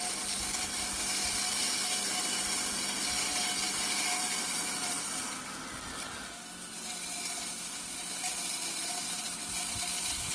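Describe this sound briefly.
RC scale model MB trac tractor driving through grass with its front mower running: a steady mechanical whirr of the drive and the spinning mower cutting grass.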